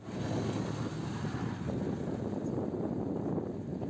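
Steady outdoor background rush that cuts in abruptly just after the start and holds at an even level.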